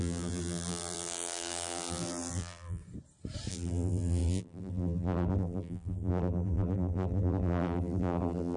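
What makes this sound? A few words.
electric motorcycle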